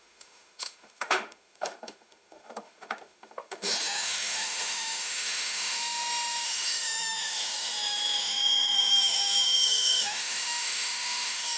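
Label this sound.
rotary tool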